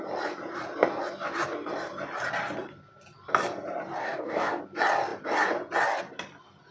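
A spatula stirring thick vermicelli kheer and scraping the bottom and sides of a pot in repeated short strokes, about two a second, with two short pauses.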